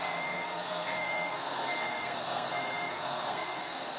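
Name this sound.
RC truck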